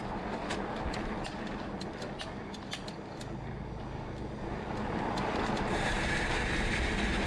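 Mountain bike rolling over a dry dirt singletrack: a rumbling tyre-and-trail noise with scattered sharp clicks and knocks from the bike over the first few seconds. The rushing noise grows steadily louder from about five seconds in.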